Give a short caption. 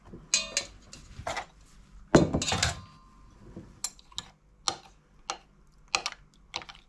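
A metal teaspoon stirring in a small glass jug of milky liquid, tapping and clinking against the glass in quick irregular strokes.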